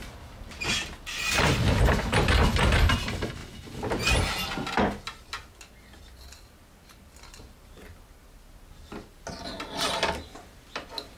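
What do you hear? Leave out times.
Wooden hand loom being worked in twill weaving: wooden knocks, creaks and rattles of its moving parts.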